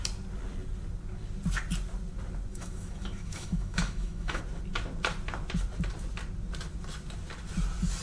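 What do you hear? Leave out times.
A low, steady throbbing drone, with scattered short clicks and knocks over it.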